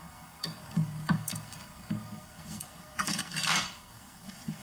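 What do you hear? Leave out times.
Small clicks, taps and rustles of hands working a fly in a fly-tying vise while tying off the thread with a whip-finish tool.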